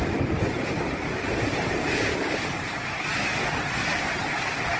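Typhoon-force wind with heavy rain: a loud, steady rush of noise.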